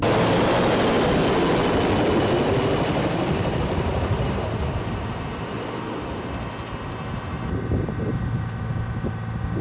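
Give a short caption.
Loud noise of a military armoured vehicle's engine heard from inside the troop compartment, with a steady droning tone.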